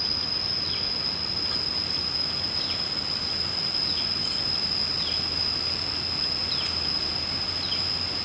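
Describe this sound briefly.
Forest ambience.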